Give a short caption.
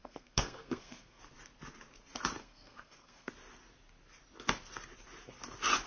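Packing tape on a cardboard box being slit with a small blade and torn open, with paper and packaging crinkling in irregular bursts and clusters of scratches and clicks.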